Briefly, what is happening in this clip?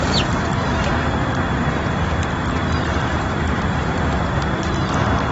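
Outdoor background hiss and hum, with house sparrows giving short, soft chirps over and over and small taps of birds pecking seed off concrete.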